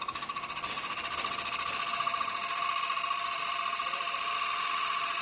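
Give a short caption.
CNC wood lathe running, its cutter working a spinning wood blank: a steady high whine with a fast flutter.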